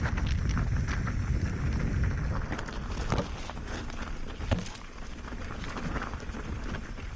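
Mountain bike descending a rough trail: wind buffeting the microphone in a low rumble, with a steady clatter of knocks and rattles from the bike over the ground and one sharper knock about four and a half seconds in.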